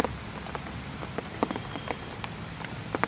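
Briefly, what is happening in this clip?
Rain falling on the water and the bank: a steady hiss with many irregular drop hits.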